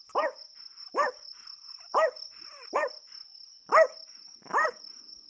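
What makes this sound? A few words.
dog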